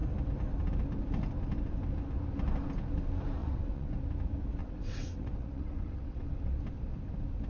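Steady low engine and road rumble heard from inside a vehicle's cabin as it drives slowly, with a brief hiss about five seconds in.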